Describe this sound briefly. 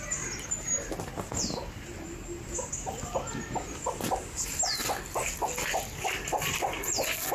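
Hens clucking.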